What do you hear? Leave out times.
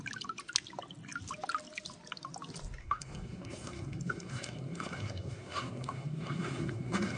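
Water trickling off a small gold-prospecting sluice into its tub just after the water feed is shut off.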